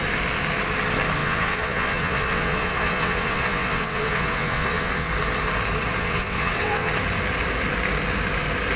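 A pan of chicken, onion and capsicum in masala and stock sizzling steadily on the stove, with a few faint ticks.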